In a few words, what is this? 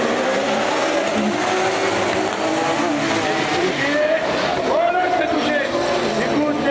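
race car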